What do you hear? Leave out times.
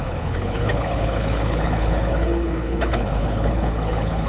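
2007 Bobcat S220 skid steer loader's four-cylinder diesel engine running as the machine drives and turns.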